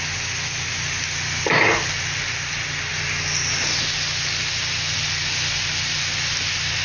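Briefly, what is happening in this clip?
Sliced bitter melon and tomato sizzling steadily in a frying pan.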